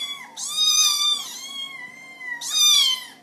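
Young kittens meowing: a quick run of several short high-pitched meows, each rising and falling in pitch, with a short click near the end.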